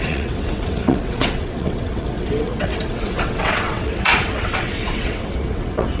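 Plastic toys and toy bins being rummaged through by hand: scattered light knocks and rattles, with a sharper clack about four seconds in.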